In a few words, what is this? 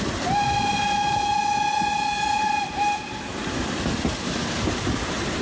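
steam whistle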